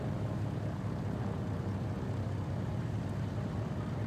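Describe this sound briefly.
Boeing B-29 Superfortress's four Wright R-3350 radial engines running at low power as the bomber taxis, a steady low rumble of engines and propellers.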